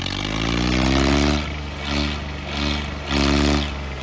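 Tractor diesel engine revving hard while trying to pull a stuck trolley free. The revs climb over the first second and a half, then surge up and drop back again and again, roughly every two-thirds of a second.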